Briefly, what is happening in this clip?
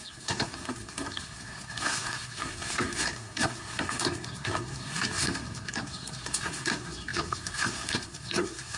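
Jack being worked to raise a mobile home's frame.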